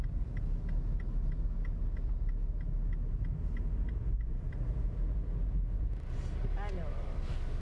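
Cabin noise of a Mini Countryman with a 1.6-litre diesel engine: a steady low engine-and-road rumble. Over it, the turn-signal indicator ticks about three times a second, stopping about four seconds in.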